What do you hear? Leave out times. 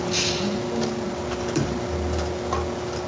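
Steady hum of an automatic roll-fed bottle-labelling machine.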